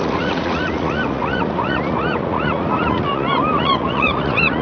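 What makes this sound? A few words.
birds, rowing boat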